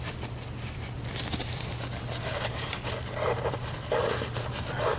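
Paper towel rustling and crinkling as a gloved hand rolls it up and pushes it down into a spark plug well, with scattered light scratches and taps.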